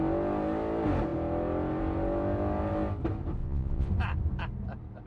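Audi RS6 C7's 4.0 TFSI twin-turbo V8, heard from inside the cabin, accelerating hard: the revs climb, drop at a gear change about a second in, climb again, then ease off a little past halfway.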